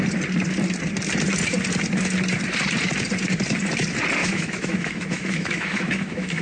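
A dense, irregular clatter of many hooves and feet from a body of mounted troops on the move, over a steady low hum.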